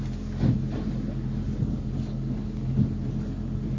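Boat motor running steadily at slow survey speed, a constant low hum with a faint noise of wind and water beneath it. Two brief knocks come through, about a second in and again near three seconds.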